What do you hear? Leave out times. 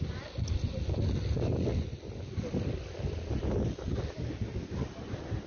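Wind buffeting the microphone outdoors.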